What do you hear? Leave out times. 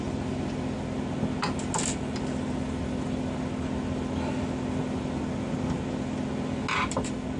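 Scattered short clicks and knocks as screws are undone and a router template is taken off a solid wood guitar body.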